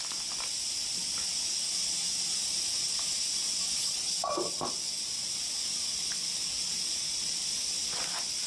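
Steady hiss of steam from a flameless cooker's water-activated heating element reacting under a pot of boiling ramen broth. A couple of short clinks sound about halfway through.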